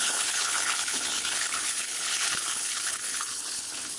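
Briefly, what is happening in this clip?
Curry leaves, cinnamon, cloves and cardamom sizzling steadily in hot fat in a small steel tempering pan, a spice tempering (tadka) for a salna.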